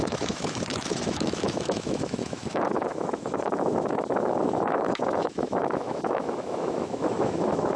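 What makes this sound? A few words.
wind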